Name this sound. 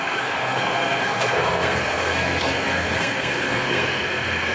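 model train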